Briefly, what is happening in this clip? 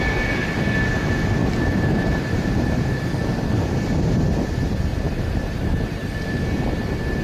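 F-4EJ Kai Phantom II fighters' twin J79 turbojets running at taxi power: a steady high-pitched whine over a low rumble.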